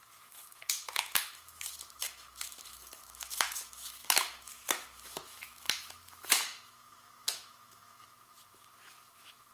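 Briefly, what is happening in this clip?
Cardboard-and-plastic blister pack being torn and pried open by hand.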